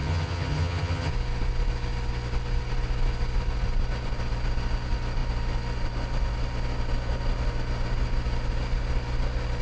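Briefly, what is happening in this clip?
Motorcycle engine running steadily at cruising speed, with steady wind and road noise.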